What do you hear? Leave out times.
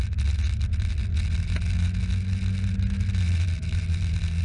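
Engine of a road vehicle driving along a street, under a heavy low rumble. Its pitch climbs slowly and drops back several times.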